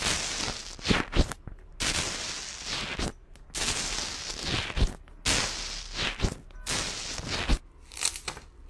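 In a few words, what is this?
slime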